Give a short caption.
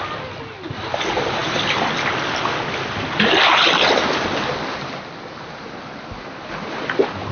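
Sea water rushing and splashing, with two louder surges.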